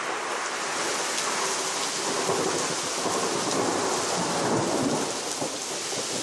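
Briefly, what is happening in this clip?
Heavy summer rain falling steadily.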